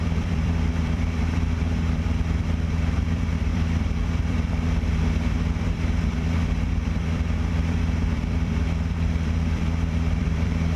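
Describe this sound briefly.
Piper Cherokee 180's four-cylinder Lycoming engine and propeller running steadily in level flight: a low, even drone that does not change in pitch.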